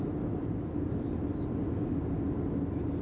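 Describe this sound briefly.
Airbus A320-232 cabin noise in flight, heard inside the cabin by the wing: a steady rush of airflow and engine drone with a constant low hum, from its IAE V2500 turbofan engines.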